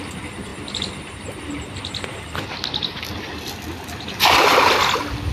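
A thrown cast net hitting the river surface, a single rushing splash of under a second about four seconds in. Faint bird chirps recur in the background.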